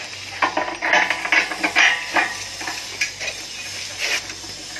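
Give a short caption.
Steel parts of a concrete block-making machine being handled and fitted by hand.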